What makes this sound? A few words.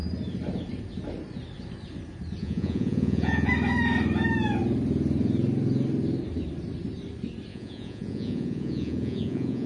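rooster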